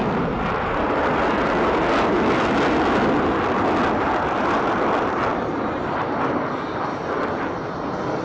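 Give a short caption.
F/A-18 Hornet jet engines flying past, a loud, steady roar.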